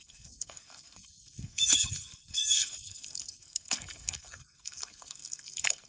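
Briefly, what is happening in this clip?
Water dripping and trickling off a canoe paddle, with small splashes and knocks on the water.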